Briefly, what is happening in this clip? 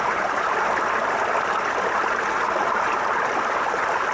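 Shallow rocky stream flowing steadily over and between stones, an even, unbroken rush of water.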